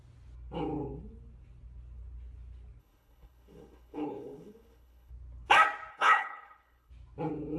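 Small dog making short whining grumbles three times and two sharp barks in quick succession about two-thirds of the way through, aimed at another dog over a treat on the floor.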